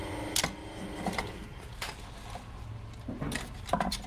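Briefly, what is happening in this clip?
Hard plastic action-figure pieces clattering and knocking against the steel bed of a hydraulic press as they are handled, in a dozen or so sharp, irregular knocks.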